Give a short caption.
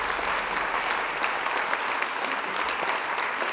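Theatre audience applauding, dense and steady.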